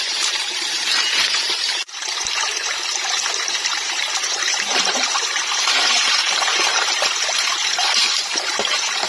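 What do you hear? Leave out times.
Running water in a shallow stream, with splashing and sloshing as a cooking pot is dunked and rinsed in it.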